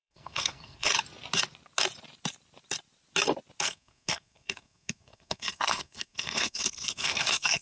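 Hand sickle scraping and cutting through dry grass and soil in short, irregular strokes, sparse at first and coming quicker in the second half.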